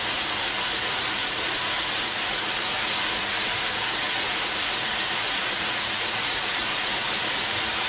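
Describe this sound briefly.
Burgsmüller L5.4 thread-whirling head cutting the flights of a screw element.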